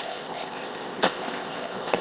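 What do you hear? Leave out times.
Dry deadwood branches being chopped and broken up on the ground: about a dozen sharp, woody knocks and cracks at irregular intervals.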